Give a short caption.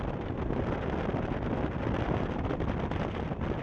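Wind buffeting the microphone of a camera riding low on a moving Kaabo Wolf King GT electric scooter, mixed with the scooter's tyre and road noise on asphalt: a steady, loud rush.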